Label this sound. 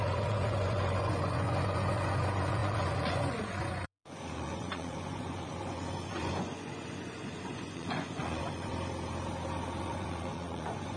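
backhoe loader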